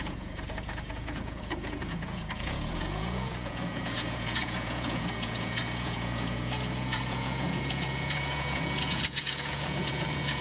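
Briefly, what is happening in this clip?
Farmall 560 tractor's six-cylinder engine running steadily at idle.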